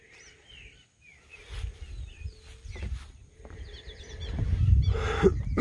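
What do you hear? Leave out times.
Many small birds chirping and calling together without a break.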